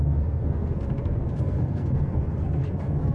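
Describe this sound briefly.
Inside a passenger train: a steady low hum while it stands at a platform.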